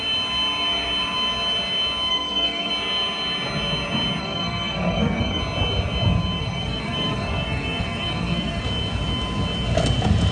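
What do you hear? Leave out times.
Sustained theatrical drone from the theatre's sound system.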